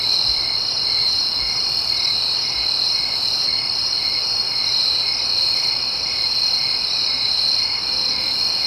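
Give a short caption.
Crickets chirping at night in a steady high trill.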